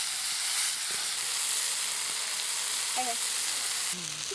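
Hamburger patties sizzling in a cast-iron skillet over a wood fire, a steady hiss of frying fat. The sizzle drops off suddenly near the end.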